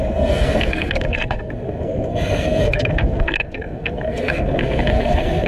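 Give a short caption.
Steady churning rumble of water heard underwater as the scooter moves, with scattered clicks and three short bursts of bubbling hiss.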